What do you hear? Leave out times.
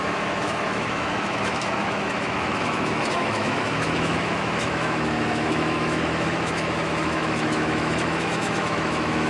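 John Deere 8100 tractor's six-cylinder diesel engine running steadily under load while pulling a disk ripper, heard from inside the cab with a constant rattle and clatter.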